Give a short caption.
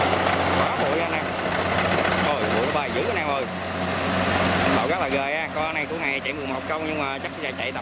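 Rice combine harvester's diesel engine and threshing machinery running steadily under load while cutting rice, a loud, dense mechanical din.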